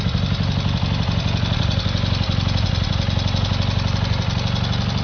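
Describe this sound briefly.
Vintage motorcycle engine running steadily at low revs, with an even beat of exhaust pulses and no revving.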